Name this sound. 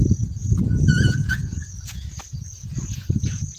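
insect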